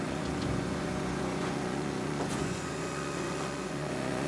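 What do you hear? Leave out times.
Wolfe Ridge Pro 22C log splitter's gas engine running steadily under hydraulic load, with now and then a sharp crack or knock as the wedge splits a round of firewood.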